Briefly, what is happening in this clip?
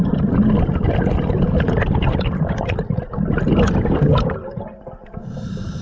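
Scuba diver breathing air through a regulator underwater.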